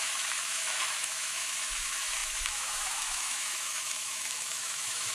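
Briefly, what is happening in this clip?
Ground beef sizzling in hot oil in a skillet as balls of chuck go in and are smashed into patties: a steady high frying hiss that swells louder several times.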